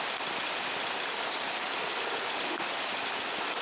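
Steady faint hiss with two faint ticks near the end, fingertip taps on a smartphone's touchscreen keyboard.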